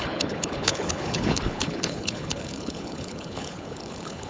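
Orvis Hydro II fly reel clicking as its handle is turned to wind in line, a fast run of even clicks that thins out later.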